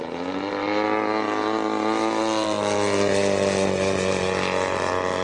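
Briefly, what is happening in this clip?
Engine and propeller of a 104-inch Slick RC aerobatic plane in flight. The pitch and loudness rise and fall as it climbs, dives and passes.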